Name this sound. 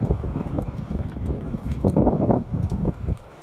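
wind noise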